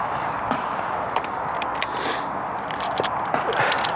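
Sharp metallic clicks and clacks of a W. Greener single-shot shotgun's action being worked by hand, several spaced about half a second apart and a quicker cluster near the end, over a steady hiss.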